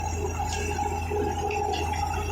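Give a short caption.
Long-reach excavator running with a steady low hum while its bucket works under the water of the canal.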